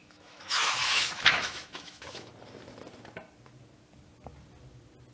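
Handling noise close to the microphone: a rustle lasting about a second and a half, with a sharp click in the middle, then a few faint ticks.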